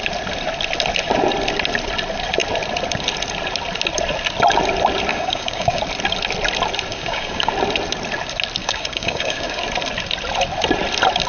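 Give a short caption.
Shallow sea water heard underwater: a steady muffled hiss and sloshing, broken by many scattered sharp clicks.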